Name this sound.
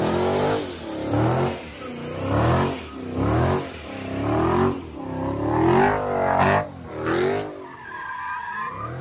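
car burnout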